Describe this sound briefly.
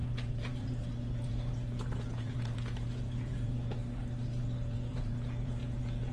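A steady low hum with a faint watery trickle runs throughout, with scattered light clicks and taps from a plastic squeeze bottle of lemon juice being shaken and handled.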